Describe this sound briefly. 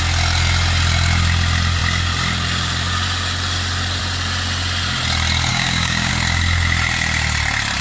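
Eicher 380 tractor's diesel engine running under load as it pulls a cultivator through waterlogged mud.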